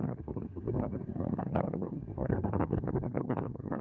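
Wind buffeting the microphone: an uneven, gusty rumble that rises and falls throughout.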